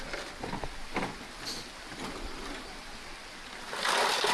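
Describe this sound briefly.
Rocks knocking and clattering as stones are tipped and moved onto a stone road fill.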